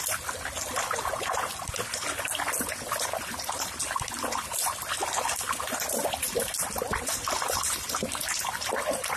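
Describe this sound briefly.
Irregular wet splashing and squelching in shallow muddy water: many short splats as bare feet wade and hands dig through the mud of a drained pond.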